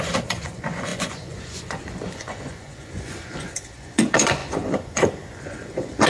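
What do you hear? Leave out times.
Metal seat-belt mounting hardware (the belt's steel anchor plate, bolt and washers) clinking and rattling as it is handled, in scattered sharp clicks that come in short clusters.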